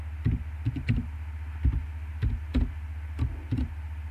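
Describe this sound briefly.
Computer keyboard keys being typed in short, irregular runs of clicks, over a steady low hum.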